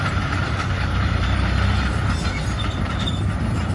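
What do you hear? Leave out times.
Crawler bulldozer working: its diesel engine running steadily under a continuous metallic track noise.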